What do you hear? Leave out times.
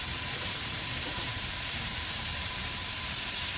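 Cubes of pork loin sizzling in a large frying pan, a steady hiss.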